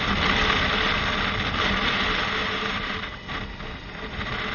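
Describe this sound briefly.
Touring motorcycle engine running at road speed, mixed with wind rushing over a helmet-mounted microphone.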